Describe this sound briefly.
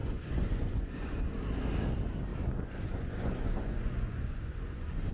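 City minibus driving past close by at a street corner, its engine running, over the noise of street traffic. Wind buffets the microphone throughout.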